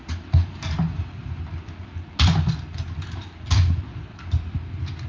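Hard plastic parts of a Titans Return Powermaster Optimus Prime toy trailer clicking and knocking as they are unfolded by hand, in irregular clacks with handling rustle between them. The sharpest clacks come about two seconds in and again about a second later.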